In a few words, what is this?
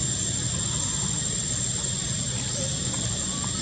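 engine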